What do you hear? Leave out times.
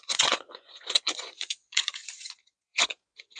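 Snack packaging for chocolate-cream wafer sticks crinkling as it is handled and opened. It comes in bursts with a few sharp clicks.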